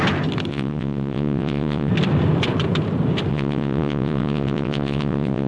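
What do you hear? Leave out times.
Soundtrack of a crash-landed warplane wreck burning.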